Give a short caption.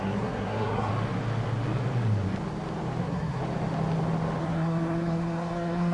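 Low, steady droning hum with faint background noise and no speech.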